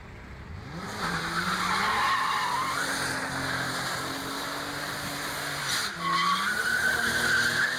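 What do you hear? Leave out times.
Volvo 960 T6 engine revving up and down.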